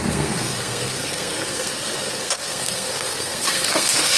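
Diced potatoes and carrots with curry leaves sizzling in oil in a steel kadai, with a metal spatula scraping and clinking against the pan as they are stirred. There is one sharp clink about halfway through and livelier clattering near the end.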